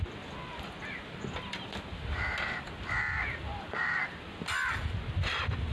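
A crow cawing, about five caws in a row starting around two seconds in. Before them, a couple of light clinks as steel tumblers are set down on a steel plate.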